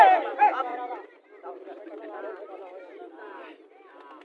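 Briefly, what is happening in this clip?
Men shouting drawn-out calls to bring racing pigeons in to the waved hen birds.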